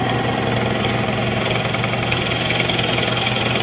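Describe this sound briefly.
Drill press motor running steadily with a 1-inch Forstner bit.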